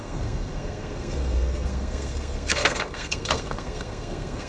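A ladder being handled against a concrete ditch wall: a short cluster of knocks and rattles about three seconds in. Wind rumbles on the microphone throughout.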